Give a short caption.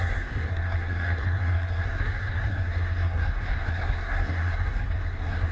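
Mil Mi-24 helicopter's twin turboshaft engines and rotor running, heard from a camera mounted on the airframe as a steady whine with several held tones.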